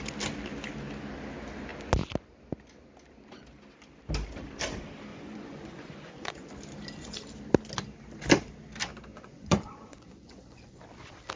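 Door and handling noises: a knock about two seconds in, after which the steady background drops away, then a thump and a series of sharp clicks and rattles.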